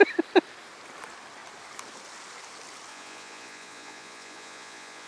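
Small mountain creek flowing over a shallow riffle, a steady, even rush of water. Near the start a person's voice cuts in for a few short syllables, under a second.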